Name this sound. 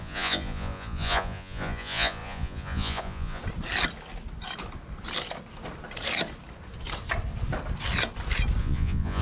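jointing tool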